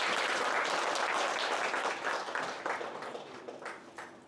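Audience applauding: many hands clapping, loudest at first and dying away over the following seconds.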